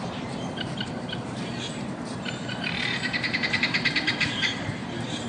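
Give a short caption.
A bird calling.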